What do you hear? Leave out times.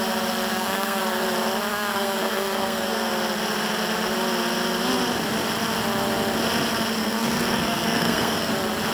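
Hubsan X4 Pro H109S quadcopter's motors and propellers whining steadily, the pitch wavering as the motor speeds shift.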